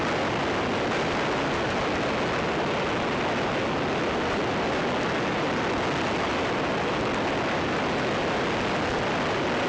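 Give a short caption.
Loud, steady drone of a weight-shift trike microlight in flight: engine and propeller running at a constant setting, mixed with wind noise on the onboard microphone.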